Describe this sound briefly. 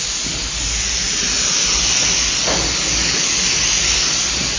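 Aerosol spray adhesive hissing steadily out of a can as it is sprayed across a plywood panel.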